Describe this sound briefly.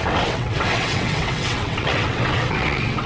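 Chewing and mouth sounds of a person eating cheese pizza.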